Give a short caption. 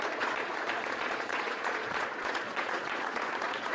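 Audience applauding steadily, a dense stream of many hands clapping.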